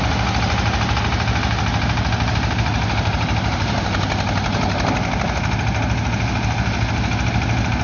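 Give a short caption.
Engine-driven paddy thresher running steadily while rice sheaves are fed into its threshing drum: a constant low engine hum under the noise of the drum and straw.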